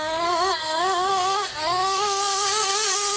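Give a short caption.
GS Racing Storm Evo nitro RC buggy's 3.5 cc (.21) glow engine, running on 16% nitro fuel, revving up and down over and over as the car is driven hard, its pitch climbing with each burst of throttle and dropping off between.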